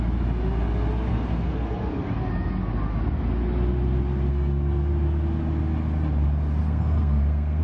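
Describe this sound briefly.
Diesel engines of a procession of large farm tractors passing close by on a road, a loud steady low drone.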